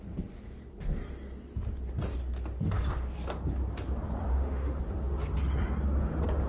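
A glass patio door's lever handle and latch clicking and knocking, with a sharp knock about two and a half seconds in as the door is opened. After that a steady low rumble sets in.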